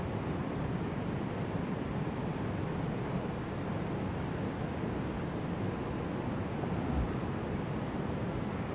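Rushing stream water: a steady, unbroken rush of flowing creek water over rocks.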